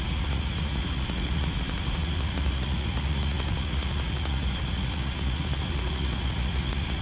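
Steady airliner cabin noise, a low hum with an even hiss over it, heard from inside the cabin while the aircraft is being de-iced.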